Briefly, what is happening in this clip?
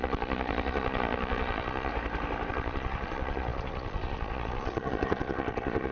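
A helicopter flying overhead, its rotor beating fast and steady with the engine whine underneath, loud throughout.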